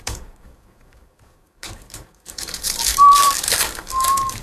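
Foil wrapper of a baseball card pack being torn open and crinkled by hand, starting about halfway in. Two brief high whistle-like notes sound over it.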